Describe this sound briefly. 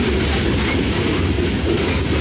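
Freight train of covered hopper cars rolling past at close range: a steady loud rumble of steel wheels on the rails, with scattered clicks from the wheels over rail joints.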